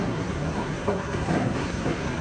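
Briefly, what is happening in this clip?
Conveyor tunnel dryer of a garment-printing line running: a steady hum of motor and fans, with frequent irregular clicks and rattles from the moving mesh belt.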